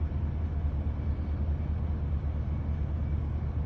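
Steady low drone of a vehicle engine running, a constant hum under an even rumble.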